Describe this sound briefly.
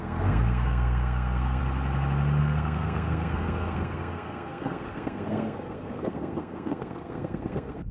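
24-valve Cummins diesel pickup driving along at a steady engine note.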